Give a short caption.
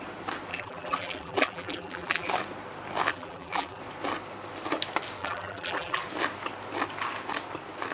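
Close-miked chewing: many small crisp crunches and wet mouth clicks of a mouthful of papaya salad and fresh leafy greens being eaten.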